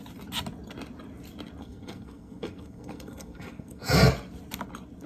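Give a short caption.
A person chewing fried food close to the microphone, with faint, soft crunching and mouth clicks throughout.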